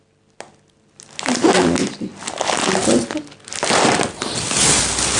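Thin plastic shopping bags rustling and crinkling as they are rummaged through, starting about a second in after near silence and getting louder and denser toward the end.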